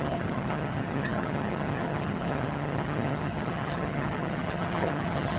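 Running noise inside an E5 series Shinkansen car: a steady, dense rumble of wheels and air with a low hum under it.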